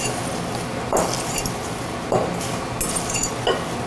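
Utensil clinking against a glass mixing bowl while a salad of arugula is tossed: four or five separate clinks with a short ring, about one a second, the first the loudest.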